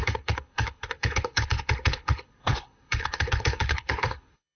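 Rapid typing on a keyboard: a quick run of about two dozen sharp keystroke clicks, with a brief pause about halfway through. The clicks stop about half a second before the end.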